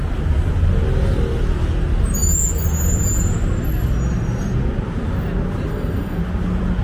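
Street traffic with a city bus engine rumbling close by. A brief high squeal and hiss comes about two and a half seconds in.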